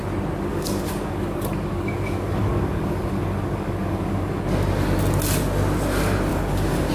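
Chef's knife chopping fresh herbs (coriander, then Vietnamese mint) on a wooden cutting board, in a few scattered strokes, over a steady low hum.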